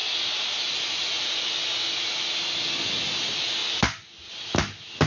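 A shop vac sucking air, a loud steady rush with a faint hum. About three and a half seconds in, a sharp bang cuts the rush off. Latex balloons then pop sharply about twice a second as the nozzle pulls them in.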